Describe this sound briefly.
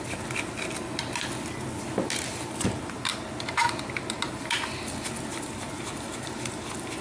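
Scattered small clicks and taps of hands handling a laptop hard drive, its metal bracket and screws, over a faint steady hum.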